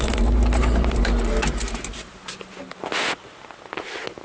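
Irregular light clicks and taps over a low hum that fades out about two seconds in, leaving a few scattered clicks.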